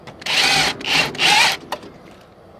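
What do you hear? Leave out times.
Cordless drill driving self-tapping screws through a metal hinge bracket into a wood panel, in several short bursts of the motor with pauses between. Each burst is a whine that rises and falls in pitch.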